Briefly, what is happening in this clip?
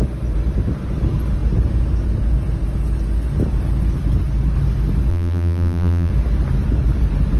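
Car driving along at road speed: a steady low rumble of road and engine noise with wind buffeting the microphone.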